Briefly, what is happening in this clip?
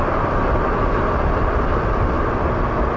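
Steady rush of wind on the microphone and tyre noise from an e-bike riding along a paved street, with a faint steady whine underneath.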